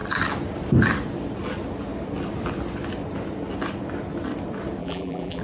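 Crunching and chewing of a spicy tortilla chip, with two sharper crunches in the first second, the second loudest, then softer, scattered chewing crunches.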